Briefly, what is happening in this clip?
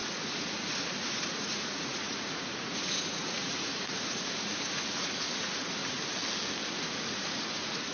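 Meat slices sizzling on a hot griddle plate over a canister gas stove: a steady hiss with brief louder spatters now and then.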